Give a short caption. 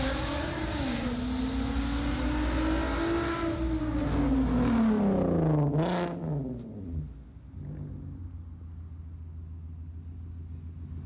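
Volkswagen Golf R32's 3.2-litre VR6 engine through an aftermarket DP exhaust, accelerating past.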